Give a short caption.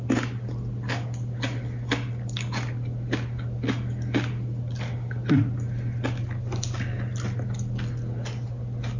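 A person chewing a Paqui One Chip Challenge tortilla chip: irregular small crunches and mouth sounds.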